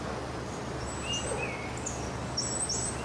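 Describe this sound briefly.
Small songbirds chirping in woodland.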